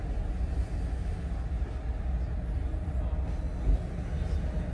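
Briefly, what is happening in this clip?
Steady low vehicle rumble heard from inside a stopped car.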